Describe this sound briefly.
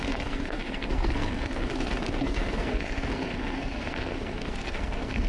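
Mountain bike rolling down a rocky dirt trail: tyres crunching over gravel and rocks, with a constant patter of small clicks and rattles from the bike. Wind rumbles on the microphone underneath.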